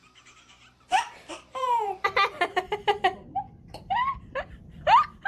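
A baby laughing in a quick high-pitched burst at the start, then after a short pause a woman laughing heartily in a run of short peals, several of them rising in pitch near the end.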